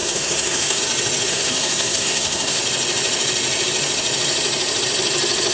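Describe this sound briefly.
Wood lathe running with a turning tool cutting a spinning black walnut blank: a steady hiss and scrape of shavings over the lathe motor's hum.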